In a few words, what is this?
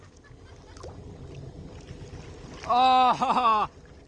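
human voice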